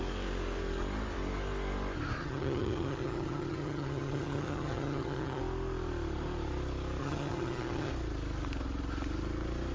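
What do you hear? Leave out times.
Trail motorcycle engine running under way, its pitch rising and falling again and again as the throttle is opened and closed.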